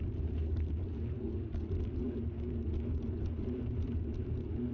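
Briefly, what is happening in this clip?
Steady low rumble of wind and road vibration on a bicycle-mounted action camera while riding, with small rattles and clicks over the pavement.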